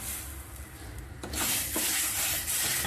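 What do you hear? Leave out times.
Wooden spatula stirring a thick tomato-tamarind liquid in a stainless steel kadai, with irregular scraping strokes against the pan.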